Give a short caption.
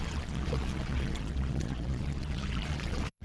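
Wind buffeting the microphone.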